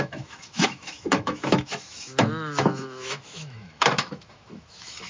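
A stiff brush scrubbing and knocking inside a sheet-metal 8-inch vent hood: a string of short scrapes and taps as dirt and insect nests are cleared from an ERV's outside vent terminal.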